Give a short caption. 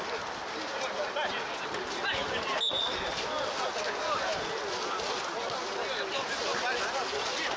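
Players shouting and calling to each other across an open football pitch.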